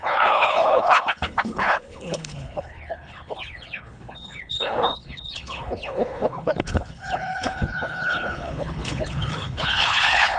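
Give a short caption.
Chickens clucking and calling over and over, with a rooster crowing among them.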